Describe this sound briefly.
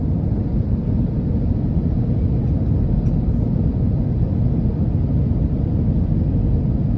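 Steady low rumble of jet engine and airflow noise inside the cabin of an Airbus A319-100, heard from a window seat over the wing while the airliner descends on approach.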